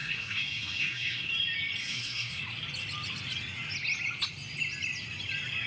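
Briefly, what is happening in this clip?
Many small birds chirping and calling at once, a dense overlapping chorus.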